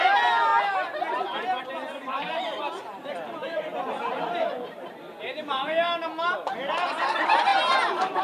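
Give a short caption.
Chatter of a small crowd: several voices talking over one another at once, with no single speaker standing out.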